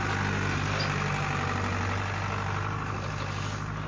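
Heavy diesel engine of construction machinery idling steadily, a low even drone; a hiss above it drops away near the end.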